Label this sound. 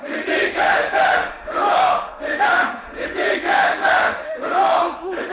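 crowd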